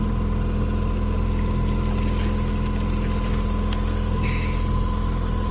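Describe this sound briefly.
Outboard motor on a Ranger 620 fishing boat running steadily in reverse, backing the boat up.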